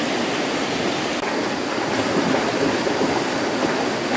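Stream water rushing in a steady, even flow.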